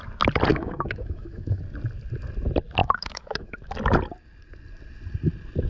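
Underwater sound picked up by a diver's camera: water gurgling and rushing, with many irregular clicks and knocks as a speared wahoo is pulled in on its line and gripped by hand. A faint steady whine sits underneath.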